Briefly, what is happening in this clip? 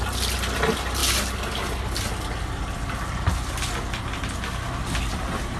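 Cooling water splashing and gushing from a boat engine's wet exhaust outlet at the waterline, over the engine's steady low running hum; water coming out of the exhaust is the sign that the engine's cooling water is circulating.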